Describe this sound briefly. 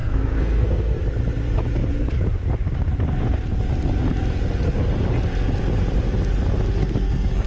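Motorcycle engine accelerating, rising in pitch and dropping back at each gear change.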